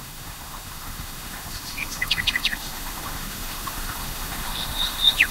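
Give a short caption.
Small birds chirping faintly in short, quick series of repeated notes, several times over a low background rumble.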